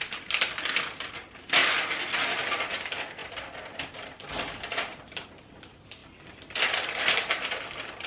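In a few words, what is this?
window cling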